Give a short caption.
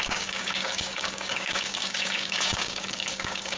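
A fried egg sizzling and crackling in hot fat in a nonstick frying pan, while a slotted spatula is worked under the egg to flip it, giving a few sharp taps against the pan.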